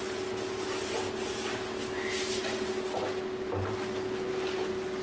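Dry cotton cloth rubbing over the glass top and steel burner plates of a gas stove, with a few light knocks as the hand and cloth move around the burners, over a steady hum.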